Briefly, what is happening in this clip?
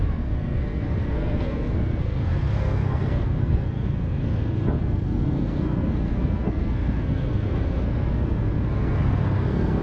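Steady road-traffic noise: a continuous low rumble of motor vehicles.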